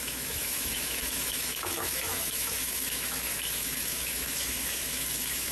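Chopped onion and tomato sizzling in hot olive oil in a pot on the stove: a steady frying hiss with fine crackles, the first stage of cooking down a tomato sauce base. There is a brief clatter about one and a half seconds in.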